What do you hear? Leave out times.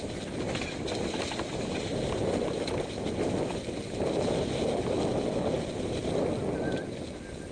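Mountain bike rolling down a forest trail deep in dry leaves: tyres rustling and crunching through the leaf litter.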